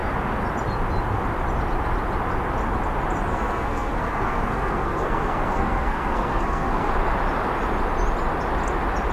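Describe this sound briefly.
Steady hiss and rumble of road traffic passing continuously, with no single vehicle standing out.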